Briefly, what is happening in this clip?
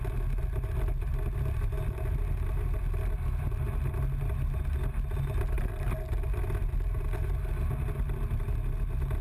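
ATV engine running steadily while riding a dirt trail, heard from a camera mounted on the machine, with a heavy low rumble and no break.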